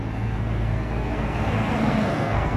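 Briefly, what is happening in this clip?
Street traffic.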